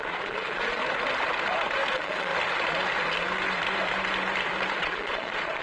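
Live theatre audience applauding, with some laughter, in answer to a joke in a comic monologue.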